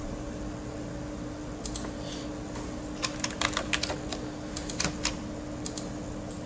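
Computer keyboard keystrokes and mouse clicks, light sharp clicks coming in small clusters over a faint steady hum.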